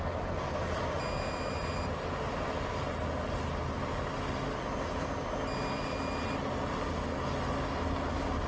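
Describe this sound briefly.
Diesel engine of heavy earthmoving machinery running steadily.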